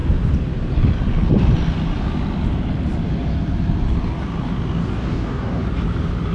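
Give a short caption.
Wind buffeting the microphone.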